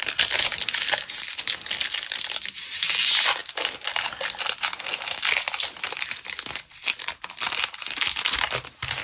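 A foil-laminated Magic: The Gathering booster pack wrapper being torn open and crinkled, in quick irregular crackles, with a longer stretch of tearing about two and a half seconds in.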